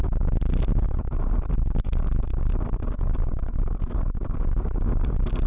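Car driving, picked up inside the cabin by a windscreen dash cam's microphone: a loud, steady low rumble of engine and road, with frequent small clicks and rattles throughout.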